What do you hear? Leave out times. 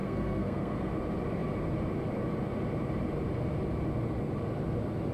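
Piper Meridian's Pratt & Whitney PT6A turboprop engine and propeller running steadily, heard from inside the cockpit through landing and rollout: an even hum with several held tones over a noisy rush.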